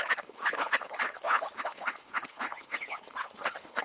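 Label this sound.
duck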